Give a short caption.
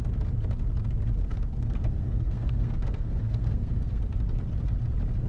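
Rain falling on a car's windshield and roof, heard from inside the cabin: scattered drop ticks over a steady, deep rumble.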